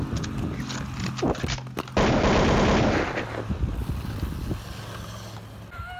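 Inline skate wheels clattering and rattling rapidly over rough pavement, then a loud harsh scraping burst about two seconds in that lasts about a second and fades.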